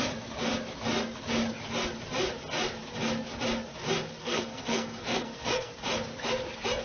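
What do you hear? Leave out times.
Milwaukee cordless drain snake running to clear a plugged drain stack.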